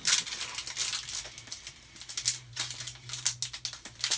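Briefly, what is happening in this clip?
Foil wrapper of a Panini trading-card pack crinkling and tearing as it is opened by hand, in a run of irregular crackles. A steady low hum sits underneath.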